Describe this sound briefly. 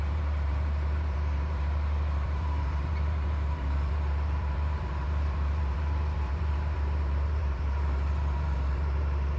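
Komatsu D60P bulldozer's diesel engine running steadily, a deep, even drone with a thin whine above it.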